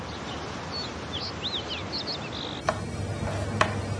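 Several birds chirping briefly over faint outdoor ambience. About three seconds in, this gives way to a quieter room with two sharp knocks about a second apart, a knife striking a cutting board as cucumbers are sliced.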